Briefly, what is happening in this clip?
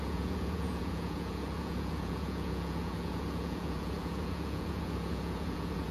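2015 Jeep Grand Cherokee engine idling steadily, an even low hum that doesn't change.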